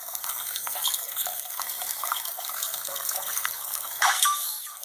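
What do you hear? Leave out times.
Water running from a bathroom sink faucet, its stream splashing into cupped hands and the basin below: steady splashing with a few brief sharp sounds.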